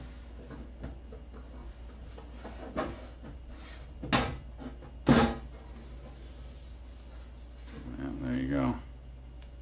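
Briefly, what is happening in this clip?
Sheet-metal lid of a SunGoldPower inverter being pried and worked off its chassis: a few separate knocks and clanks.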